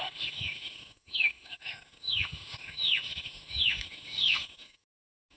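Bird chirping: a quick run of short calls, each sliding downward in pitch, with a few soft low knocks among them. The sound drops out completely for about half a second near the end.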